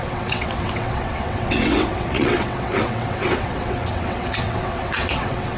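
A crunchy BBQ kettle chip being bitten and chewed close to the microphone, a few crunches about one and a half to three seconds in. Two sharp clicks follow near the end, the second the loudest.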